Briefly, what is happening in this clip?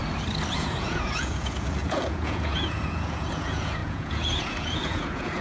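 Brushless electric motor of a radio-controlled Traxxas Slash 2WD monster truck whining up and down in pitch as it speeds over dirt jumps. There are sharp knocks as it lands.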